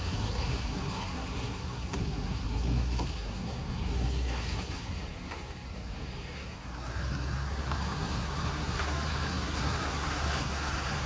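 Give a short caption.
Chevrolet Suburban driving slowly along a muddy trail, its engine a steady low rumble.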